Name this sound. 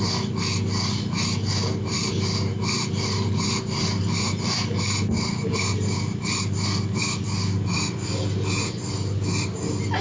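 dog breathing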